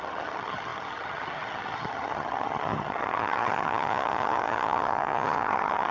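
Steady rushing noise of a distant engine passing by, growing louder about three seconds in and staying loud to the end.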